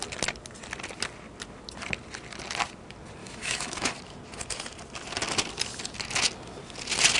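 Thin Bible pages being leafed through and turned, a string of soft papery rustles and crinkles.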